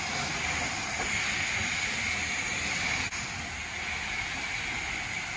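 Self-serve car wash spray wand jetting rinse water onto a pickup truck. It makes a steady hiss that stops shortly before the end.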